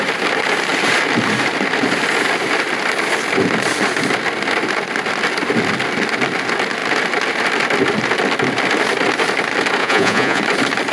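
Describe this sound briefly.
Steady rain falling on a car, heard from inside it: an even hiss dotted with many small drop ticks.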